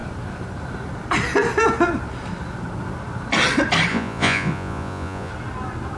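A person coughing in two short bouts, the first about a second in and the second a couple of seconds later.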